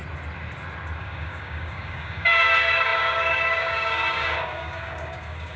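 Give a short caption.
Horn of a CSX SD70MAC diesel locomotive sounding for a grade crossing.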